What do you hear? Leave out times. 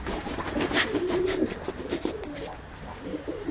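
Domestic tumbler pigeons cooing over and over, with overlapping calls.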